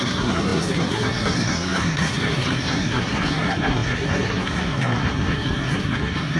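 Steam-hauled train, led by the locomotive Twizell, running along the track with a steady clatter of wheels over the rails.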